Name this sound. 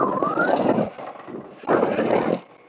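snow blower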